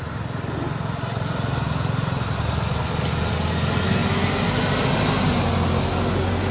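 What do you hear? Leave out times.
A motor vehicle passing.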